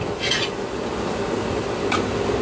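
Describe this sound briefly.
Metal ladle, pan and lid clinking and clanking in a handful of sharp separate knocks.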